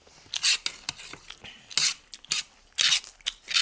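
Close-up eating sounds of buff chow mein: chewing and a fork scraping the plate, with four short loud moments about 0.5, 2, 3 and 3.6 seconds in.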